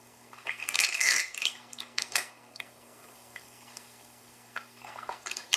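Canister vacuum motor and impeller running submerged in a tub of water, splashing and spattering the water in irregular bursts over a steady low hum. The impeller is churning the water and sucking in air at the surface.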